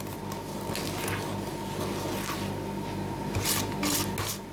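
Coated wire whisk stirring thick chocolate cake batter in a metal bowl: wet squishing and rubbing strokes, with a few sharper scrapes against the bowl near the end. This is the stage where the flour is being worked into the wet mix until no dry flour is left.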